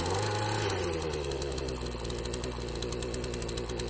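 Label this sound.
brush cutter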